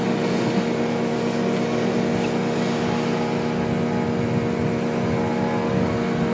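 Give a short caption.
Steady machinery drone from a wheeled skid-steer loader's engine as it drives to the compost pile and back, over the constant hum of a portable generator powering a compost screener.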